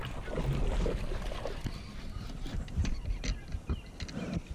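Clothing rustling and rubbing against a chest-worn camera's microphone, with scattered knocks and clatters in an aluminum jon boat.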